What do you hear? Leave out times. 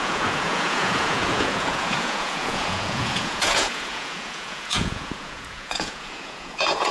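Handling of a portable gas camp stove and its plastic carry case: several sharp clicks and knocks.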